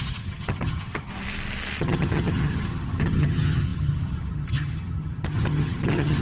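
Aerial fireworks display: shells launching and bursting overhead in a run of sharp cracks and bangs with low rumbling booms, heaviest about two to four seconds in, with more cracks near the end.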